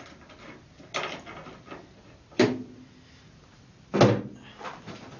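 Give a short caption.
A series of separate sharp knocks and clunks from a Triumph Spitfire's trunk lid and hinge being worked loose by hand.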